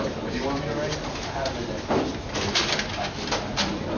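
Students murmuring quietly in a classroom, with paper rustling and a few short sharp clicks and knocks from desks and chairs in the second half.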